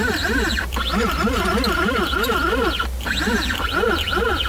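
Stepper motors of a 3018 mini CNC router jogging the axes in short repeated moves to position the spindle for setting the home position. Each move is a faint whine that rises and falls in pitch, about four a second, with a couple of brief pauses.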